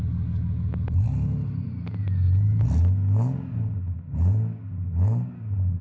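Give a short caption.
Car engine heard at the exhaust tailpipe, idling while the throttle is blipped over and over.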